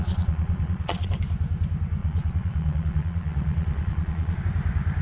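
Quad (ATV) engine running steadily with an even low throb, and a single sharp click about a second in.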